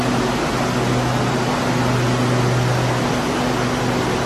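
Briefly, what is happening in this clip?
Red Line electric train standing at the platform with its doors open.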